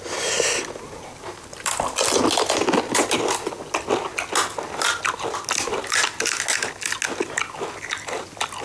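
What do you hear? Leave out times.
Crisp panipuri shells crunching as two people bite into them and chew, a dense run of sharp crackles in several clusters with wetter chewing between.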